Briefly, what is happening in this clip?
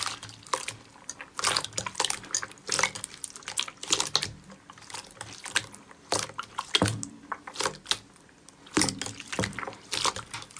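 Hands pressing slime.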